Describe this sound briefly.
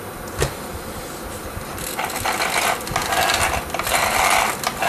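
Plastic and metal parts of a Stampede 6x6 RC truck chassis clicking and rattling as it is handled and flexed during assembly.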